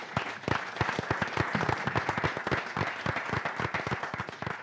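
Audience applauding: a dense patter of many hands clapping that builds up over the first second and then holds steady.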